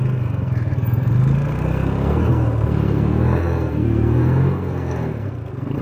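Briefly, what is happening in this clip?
Motorcycle engine revving up and down, its pitch rising and falling again and again as the bike is ridden through mud off-road.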